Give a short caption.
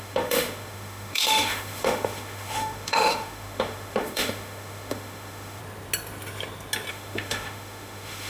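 Metal spoon knocking, clinking and scraping against a metal pressure cooker and a plate as boiled ridge gourd and tomatoes are scooped out: a scattered run of sharp clinks, some ringing briefly.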